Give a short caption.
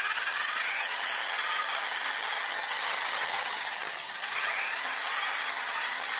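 Cordless drill with a twist bit running under load, grinding into the steel pivot of a pickup's tailgate strap bracket, with a wavering whine from the bit cutting metal.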